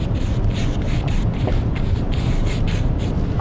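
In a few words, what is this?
paintbrush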